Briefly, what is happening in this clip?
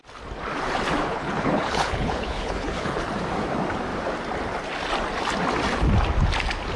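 Wind buffeting the microphone over small waves washing on the shore.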